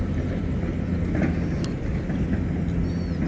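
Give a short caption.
Steady low hum of a distant engine.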